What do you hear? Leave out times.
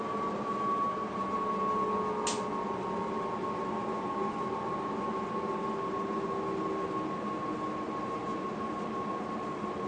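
Electric train heard from inside the driver's cab: a steady hum and whine from the running gear and electrics.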